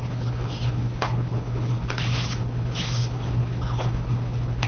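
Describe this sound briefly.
Scissors cutting notches into a piece of cardboard.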